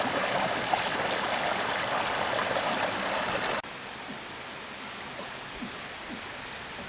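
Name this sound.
stream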